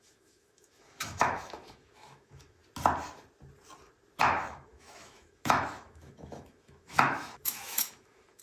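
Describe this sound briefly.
Metal vegetable peeler scraping the skin off eggplants in a series of short strokes over a wooden cutting board.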